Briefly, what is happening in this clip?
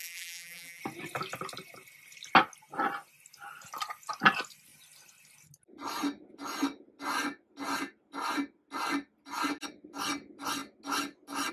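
A stiff brush scrubbing a rusty cast-iron sewing machine arm.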